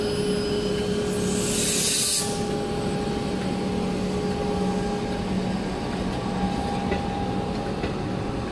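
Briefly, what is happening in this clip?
Comeng electric suburban train pulling out of the platform, running with a steady hum.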